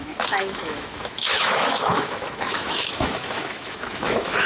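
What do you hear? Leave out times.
Large fan palm fronds rustling and crackling as they are handled, with sharp knocks of a machete cutting through the leaf stems.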